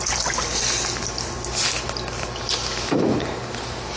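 Hand splashing and sloshing water in a test tank, with small drips and ripples and one louder splash about three seconds in.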